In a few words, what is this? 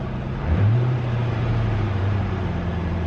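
car engine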